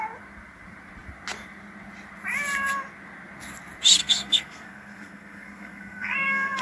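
Domestic cat meowing three times, each meow about half a second long and a few seconds apart, each falling slightly in pitch. Midway, between the second and third meows, comes a quick cluster of short, sharp, high-pitched sounds, louder than the meows.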